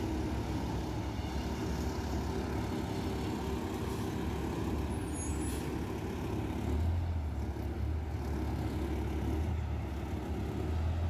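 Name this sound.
bus engine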